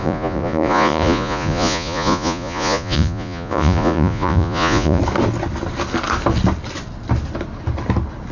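Foil-wrapped trading card packs being handled and stacked: irregular crinkling and rustling with light taps and clicks, the sharpest click about three and a half seconds in.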